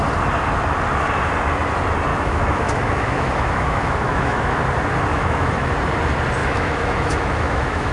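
Steady outdoor background noise: a low rumble with a hiss over it, and two faint ticks.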